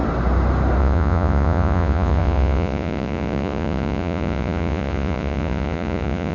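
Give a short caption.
City bus on the move: steady engine and road noise.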